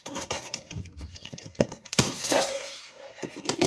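Utility knife slitting packing tape along the seam of a cardboard box: a run of scratchy cuts and clicks, with a longer scraping slice about two seconds in.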